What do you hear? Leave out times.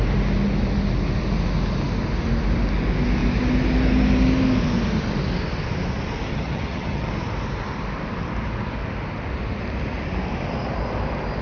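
City road traffic on a rain-wet street: cars and buses running past, a steady hiss of tyres with a low engine hum.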